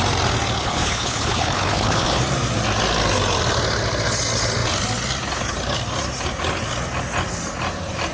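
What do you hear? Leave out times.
Belarus 510 tractor's diesel engine running under heavy load.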